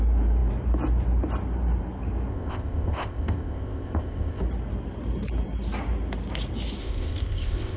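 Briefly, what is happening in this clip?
Graphite pencil scratching on paper in short, irregular strokes, with scattered light taps, over a low steady rumble.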